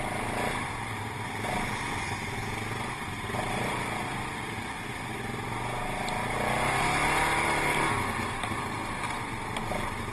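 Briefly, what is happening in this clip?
Quad bike (ATV) engine running under way on a rough dirt trail, with a few brief knocks.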